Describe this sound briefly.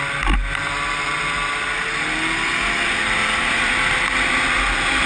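Two-stroke engine of a 1995 Ski-Doo Grand Touring snowmobile pulling away from a stop.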